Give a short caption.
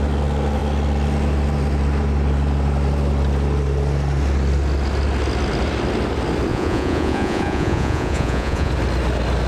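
Large farm tractors, John Deere and New Holland, driving past one after another, their diesel engines running steadily with a low drone that changes as each tractor passes.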